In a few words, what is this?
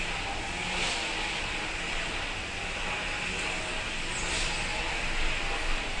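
paintbrush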